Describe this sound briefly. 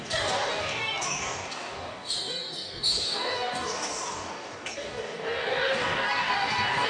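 Basketball being dribbled on a wooden court during a game, with players' and spectators' voices carrying through a sports hall.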